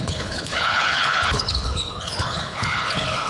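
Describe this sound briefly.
A handball bouncing on an indoor wooden court in short repeated impacts, with players' and spectators' voices around it.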